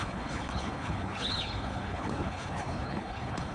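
Tennis ball struck by racquets and bouncing on the court during a rally: a series of sharp pops, the loudest about a second in and another near the end. A bird chirps once in the middle.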